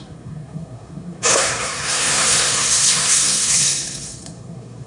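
Crepe batter sizzling against the hot plate of an electric dip-style crepe maker, starting suddenly about one and a half seconds in and fading away after about three seconds.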